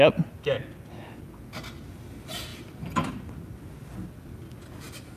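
A short spoken 'yep', then near silence broken by a few faint, brief rustling noises.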